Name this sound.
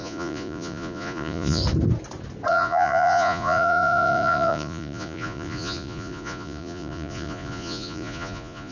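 dove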